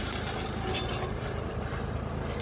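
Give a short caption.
Deutz-Fahr tractor's diesel engine running steadily under load as it pulls a disc plough through hard soil, with frequent knocks and scraping from the discs cutting and turning dry clods.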